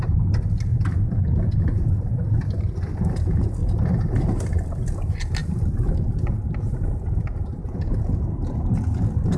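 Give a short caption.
Car driving along a gravel track, heard from inside the cabin: a steady low rumble of engine and tyres, with frequent small clicks and ticks of gravel under the wheels.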